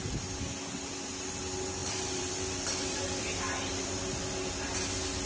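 Molded pulp production machinery running with a steady hum and drone, with several short hisses of air at intervals.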